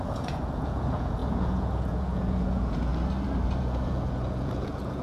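Steady low engine hum from a motor vehicle, swelling slightly in the middle.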